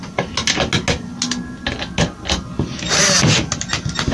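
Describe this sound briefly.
Cordless drill-driver driving screws through a concealed cabinet hinge into a chipboard door.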